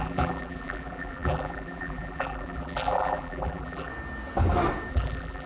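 Plaster scratcher scraping grooves into a wet base coat of plaster in short, separate strokes. There is a loud thump about four and a half seconds in.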